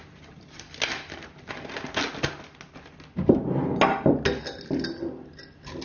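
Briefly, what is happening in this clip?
Hands handling kitchenware and dried mushrooms at a table: a series of short clinks, knocks and rustles from a metal baking tray, a clip-top glass jar and dried wood ear fungus.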